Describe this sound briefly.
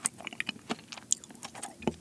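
Close-up mouth sounds of eating frozen seedless persimmon (ice hongsi).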